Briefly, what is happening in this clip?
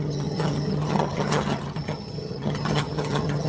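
Komatsu PC45 mini excavator's diesel engine running steadily while its steel bucket digs into broken road rubble, with repeated clanks and knocks of rock and metal. A high whine comes and goes over the engine.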